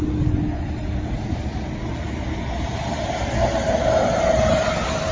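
City road traffic passing close by, with an articulated bus and a tram going past. A humming tone swells and fades in the second half over a steady low rumble.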